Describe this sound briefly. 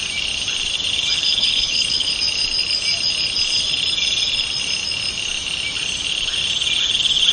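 Late-night jungle ambience: a faint, steady chorus of crickets and other insects.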